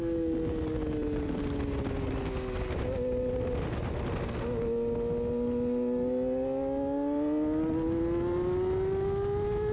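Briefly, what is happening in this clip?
600cc racing motorcycle engine heard from an onboard camera at speed.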